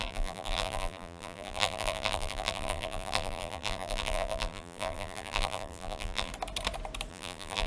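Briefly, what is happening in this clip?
Continuous fast typing on a NINJA87 Alu XO aluminium tenkeyless mechanical keyboard fitted with stock, unlubed Healios v2 silent linear switches and stock hybrid stabilizers.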